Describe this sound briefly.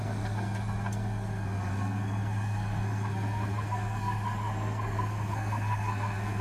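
Crawler bulldozer's diesel engine running steadily as it pushes earth, its pitch dipping briefly a few times as the load changes.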